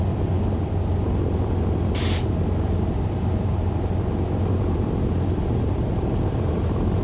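Cessna 150's four-cylinder Continental O-200 engine and propeller droning steadily in flight, heard inside the cabin. A short hiss comes about two seconds in.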